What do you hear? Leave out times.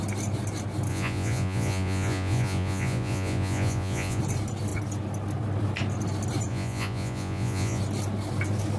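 Wooden rolling pin rolling dough back and forth on a marble rolling board, with scattered light clicks and knocks, over a steady low hum.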